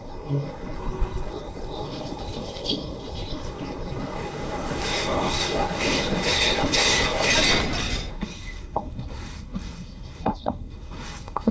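Outdoor ambience with birds chirping, rising to a dense chatter of birds that cuts off abruptly about eight and a half seconds in. After that, a few light clinks of plates and cutlery.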